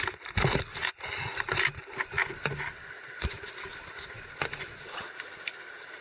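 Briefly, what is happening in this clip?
Insects trilling steadily at a high pitch in the night.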